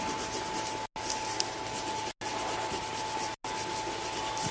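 Colored pencil shading on paper, a faint soft scratching, with a thin steady hum beneath. The sound cuts out briefly about every second.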